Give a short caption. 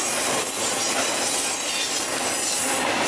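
Piggyback intermodal freight train of truck trailers on flatcars rolling steadily past: wheels clattering over the rails, with a high-pitched wheel squeal coming and going.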